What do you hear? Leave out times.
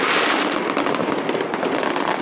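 Fireworks display: a dense, continuous barrage of aerial shell bursts and crackling, with sharp reports following one another without pause.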